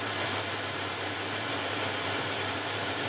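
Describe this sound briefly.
Boxford lathe running and turning down a metal bar, with the motor and gearing humming steadily under the cutting noise.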